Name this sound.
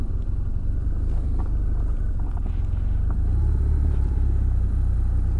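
motorcycle engine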